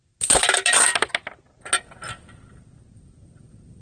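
A slingshot shot striking its target: a sudden loud crack that breaks into a clattering rattle for about a second, then two lighter clicks.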